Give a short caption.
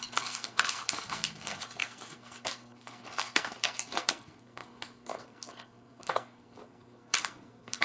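Plastic water bottle crackling and crunching as a German Shepherd puppy chews it.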